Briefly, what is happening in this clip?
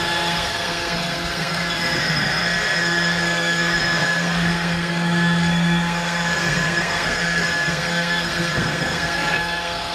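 Small motor of a portable bladeless mini fan whining.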